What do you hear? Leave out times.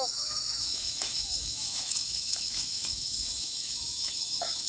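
Insects chirring steadily in a high, pulsing drone.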